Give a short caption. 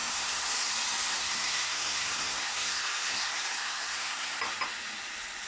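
Grated and diced tomatoes sizzling in hot oil with fried onions in a pan, the hiss easing slowly as the pan cools.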